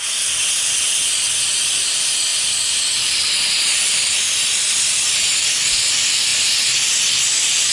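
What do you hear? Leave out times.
Aerosol can of brake cleaner spraying: a couple of short spurts.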